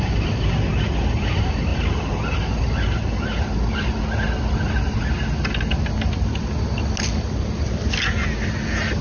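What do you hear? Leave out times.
Baitcasting reel in use: a few sharp clicks, and stretches of faint rhythmic ticking as the line is wound back in, over quiet outdoor background.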